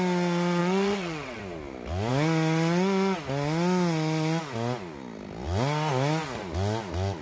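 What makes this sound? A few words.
chainsaw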